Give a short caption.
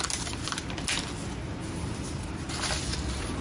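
A paper mailer envelope and a plastic-bagged parts pack rustling and crinkling as they are handled.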